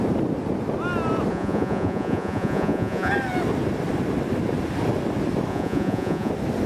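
Ocean surf breaking and washing over the shallows, with wind buffeting the microphone. Two brief high-pitched cries rise above it, about a second and about three seconds in.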